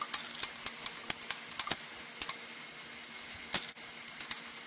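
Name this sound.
bicycle brake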